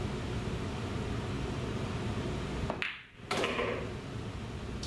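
A pool shot: the cue tip strikes the cue ball about three seconds in, with sharp clicks of the balls colliding and the sound cutting out for a moment between them, then fainter ball clicks near the end. A steady low room hum runs underneath.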